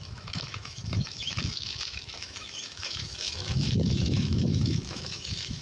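Wind buffeting the phone's microphone on a moving bicycle, in uneven rumbling gusts, strongest about three and a half seconds in, over a steady hiss with small rattles and ticks from the ride; a sharp click just under half a second in.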